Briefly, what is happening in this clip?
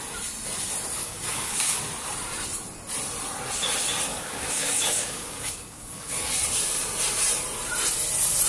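Compressed air hissing from a hose-fed pneumatic tool.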